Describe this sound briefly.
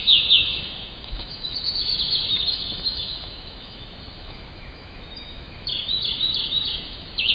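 Songbirds singing in the forest.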